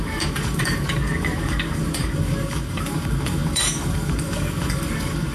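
Metal spoon stirring and clinking against a small glass bowl of soy sauce mixture, a few sharp clinks with the loudest about three seconds in. Under it there is the steady sizzle of fish frying in a pan on the stove.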